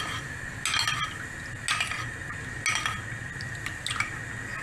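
A utensil clinking against a container about five times, roughly once a second, as flour is stirred into water to make the slurry that thickens the harira.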